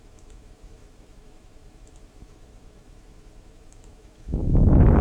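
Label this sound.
mouse click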